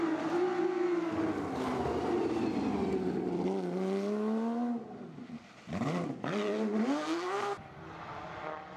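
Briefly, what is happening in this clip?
Rally cars driving flat out on a tarmac special stage in a series of short clips.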